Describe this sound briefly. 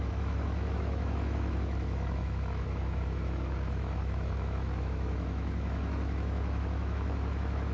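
The freshly installed Continental IO-520-BB fuel-injected flat-six of a 1949 Ryan Navion running steadily on its first run, with its propeller turning and the cowling off.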